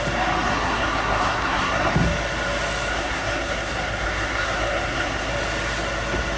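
Car engine idling with the steady grinding of a worn clutch release (throw-out) bearing, the sign that the bearing is failing and must be replaced. A single knock about two seconds in.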